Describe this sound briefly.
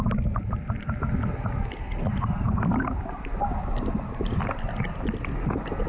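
Lake water heard through a submerged action camera: a loud, muffled churning rumble with many clicks and knocks as the camera moves underwater.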